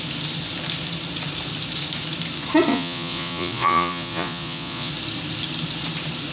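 A spatula scrapes fried sambal out of a non-stick frying pan onto a plate, with two sharp clanks of the pan and spatula about two and a half and three and a half seconds in, the second one ringing briefly. Under it runs a steady sizzle of hot oil.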